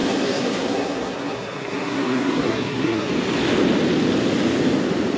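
Black Sea surf breaking and washing up a pebble beach, an even rushing that dips slightly and then swells louder about three and a half seconds in as a wave comes in.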